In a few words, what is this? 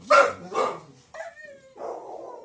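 dog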